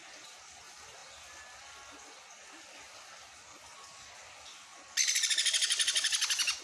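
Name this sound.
parrot chick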